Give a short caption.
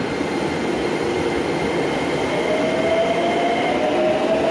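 Nagoya Municipal Subway Tsurumai Line train pulling out: its motors whine, rising in pitch as it accelerates over the rumble of wheels on rail. The noise builds.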